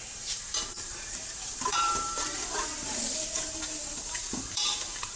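Cumin seeds sizzling in hot oil in a metal pot while a steel ladle stirs them, clinking against the pot several times. The loudest knock comes near the end.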